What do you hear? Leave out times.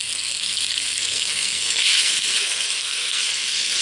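Raw boneless chicken pieces tipped into hot oil with browned onions and ginger-garlic paste.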